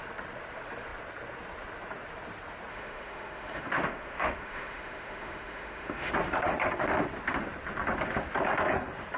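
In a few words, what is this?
knocking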